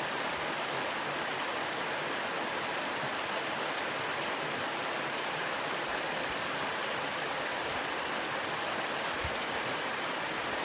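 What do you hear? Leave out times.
Steady rush of a fast mountain stream tumbling over rocks.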